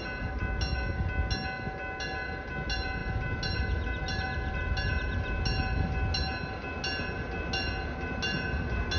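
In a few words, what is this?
crossing bell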